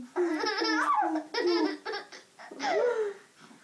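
Baby laughing in a string of short bursts, then one longer rising-and-falling laugh about three seconds in.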